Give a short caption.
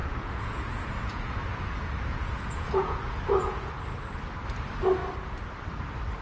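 A dog barking three short times, a little apart, over steady outdoor background noise.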